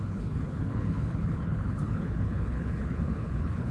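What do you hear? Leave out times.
Steady low outdoor rumble with a light hiss above it, with no bird calls standing out.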